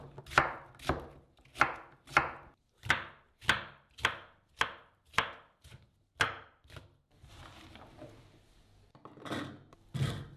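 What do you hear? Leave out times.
Knife slicing fruit on a plastic cutting board.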